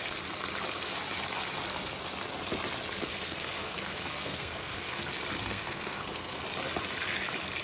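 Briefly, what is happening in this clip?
Whole crucian carp frying in hot oil rendered from pork fat in a flat-bottomed wok, as the fish are laid in one after another. The oil keeps up a steady sizzle with scattered pops.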